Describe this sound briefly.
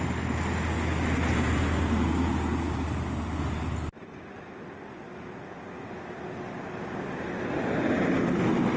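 Diesel trucks loaded with sugarcane passing, their engines running with a steady low hum.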